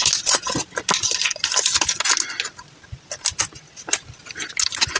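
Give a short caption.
A small square of metallic foil paper being folded and creased by hand: irregular crinkling and crackling with sharp little clicks, coming in clusters with short pauses between folds.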